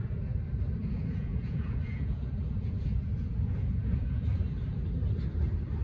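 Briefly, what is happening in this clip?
Loaded double-stack intermodal well cars rolling past on a freight train: a steady, loud rumble of steel wheels on rail with constant clatter, no single impact standing out.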